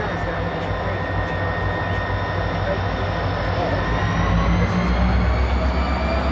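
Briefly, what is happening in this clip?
Diesel-electric freight locomotives running under power as the train pulls away.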